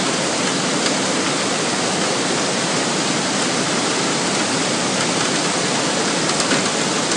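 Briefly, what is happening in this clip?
Heavy thunderstorm rain pouring steadily, an even hiss.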